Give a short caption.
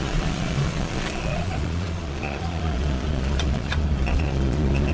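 Lotus Elise's four-cylinder engine heard from inside the car, pulling hard up the gears.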